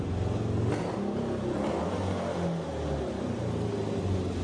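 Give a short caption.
BMW airhead flat-twin motorcycle engine running at idle with several throttle blips.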